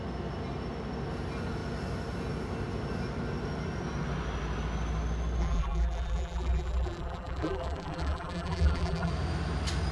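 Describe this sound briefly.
EMD F59PHI diesel locomotive running as its push-pull commuter train pulls away.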